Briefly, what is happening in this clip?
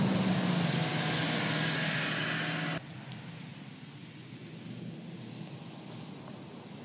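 Toyota Land Cruiser's engine revving as it drives a dirt trail, over a steady noise of tyres on loose ground.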